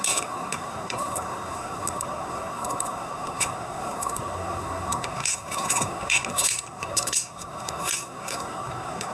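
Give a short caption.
Chef's knife chopping celery, lemon and cucumber on a plastic cutting board: sharp knocks of the blade on the board in irregular runs, with pauses between. A steady hum runs underneath.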